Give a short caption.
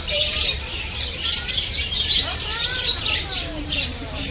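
A flock of budgerigars (budgies) chattering and chirping together in a dense, continuous twitter of many short high calls.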